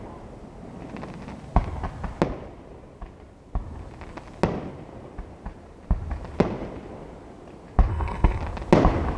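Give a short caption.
Aerial firework shells bursting in a steady sequence.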